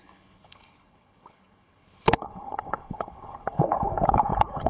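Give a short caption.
Lake water heard through a camera plunged beneath the surface.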